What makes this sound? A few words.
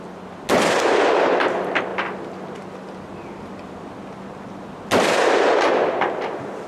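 rifle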